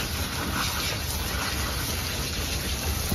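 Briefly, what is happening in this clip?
Water from a garden hose spray nozzle running steadily, spraying onto a golden retriever's wet coat and the deck.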